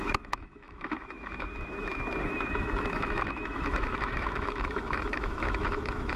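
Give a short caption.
Riding noise of a bicycle on a gravel track, picked up by a camera riding with it: steady rumble of tyres on gravel and wind rushing over the microphone.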